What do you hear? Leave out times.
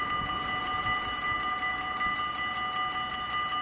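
A lorry passes with a rumble.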